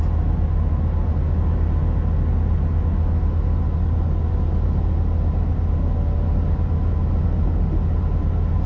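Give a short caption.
Interior sound of a GWR Class 166 diesel multiple unit: its underfloor Perkins diesel engines running with a steady low drone as the train moves along.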